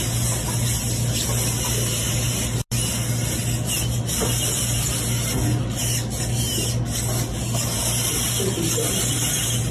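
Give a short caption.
Small competition robots driving over carpet, their motors faintly whirring and scraping under a steady room hiss and hum.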